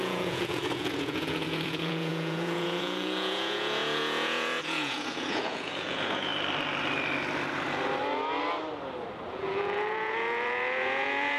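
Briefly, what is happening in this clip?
Racing engine of a red 1960s sports-prototype accelerating hard up through the gears, its note climbing and dropping back with each gearchange as the car passes.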